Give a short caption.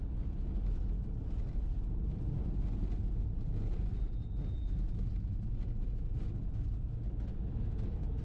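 Steady engine and road noise heard from inside a motorhome's cab while it drives along a country road.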